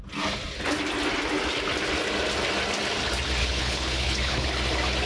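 Motorhome shower head spraying water onto the cubicle wall: a steady hiss that starts just after the mixer is turned on. A low steady hum joins about two and a half seconds in.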